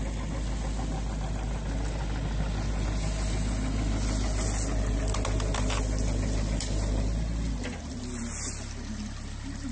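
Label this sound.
excavator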